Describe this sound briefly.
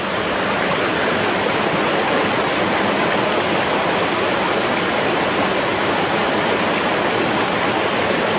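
Shallow mountain stream flowing over rocks and small riffles.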